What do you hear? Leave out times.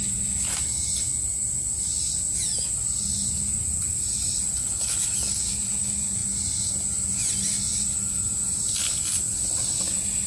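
RC scale crawler truck creeping over creek rocks, its electric motor and drivetrain giving a low, uneven hum that swells and eases with the throttle.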